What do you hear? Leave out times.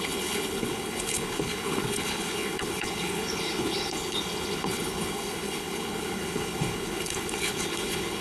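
Honeybees buzzing steadily around an open wooden hive.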